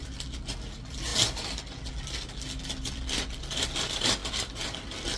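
Rustling and crinkling from garments being handled and unfolded, in irregular short bursts, with a louder crackle about one and a half seconds in.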